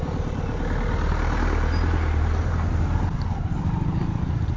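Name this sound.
motorcycle engine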